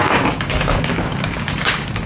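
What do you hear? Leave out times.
Clear plastic packaging crinkling and rustling as bags of disposable gloves are handled, in three main bursts.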